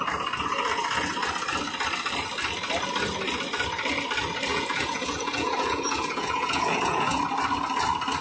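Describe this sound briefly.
Diesel tractor engine idling steadily close by, with an even, rhythmic firing beat.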